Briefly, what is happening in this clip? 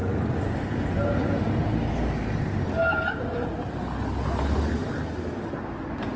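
Articulated tram rolling past on street track: a steady low rumble of wheels on rails and running gear, with a few short, faint high tones, amid city traffic.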